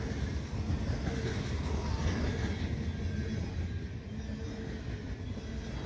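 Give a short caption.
A fast-moving freight train of covered grain hopper cars rolling past close by: a steady rumble of steel wheels on the rails.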